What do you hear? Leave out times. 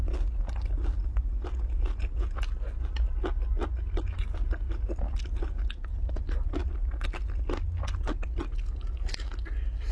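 Close-miked biting and chewing of a crisp pan-fried flatbread with a green vegetable filling: many small irregular crunches and wet mouth sounds over a steady low hum.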